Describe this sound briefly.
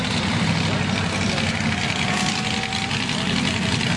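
Small-block Chevy 350 V8s swapped into S10 pickups, running steadily at low revs with a deep exhaust rumble.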